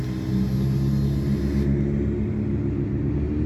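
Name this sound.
motorcycle engine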